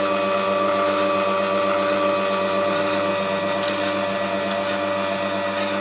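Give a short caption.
YMC electric screw oil press running steadily under load as it presses sesame seeds.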